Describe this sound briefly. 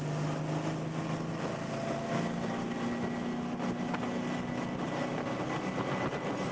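Towboat engine pulling a barefoot water skier.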